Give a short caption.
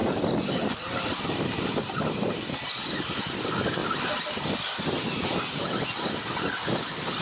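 Several radio-controlled 4WD off-road buggies racing around the track: a continuous, high-pitched whine mixed with the hiss of tyres.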